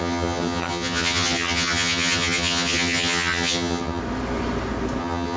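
Hands rubbing pomade between the palms: a quick run of rubbing strokes, about eight a second, starting about a second in and stopping after about three seconds.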